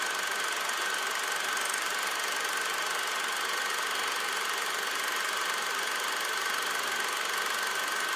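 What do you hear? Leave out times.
Steady mechanical running noise with a constant high whine, like a machine mechanism.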